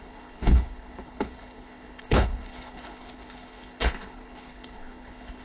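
Cardboard card boxes and packs being handled and set down on a table: three loud thunks about a second and a half apart, with lighter knocks and rustles between, over a faint steady hum.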